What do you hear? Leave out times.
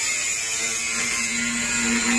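Electric angle grinder with an abrasive disc grinding the steel housing of a truck air filter, the motor whining steadily.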